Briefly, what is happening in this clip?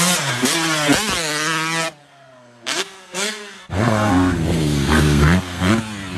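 Motocross dirt bike engines revving hard and falling away in pitch as riders go up and over jumps, in a run of separate clips that cut off abruptly.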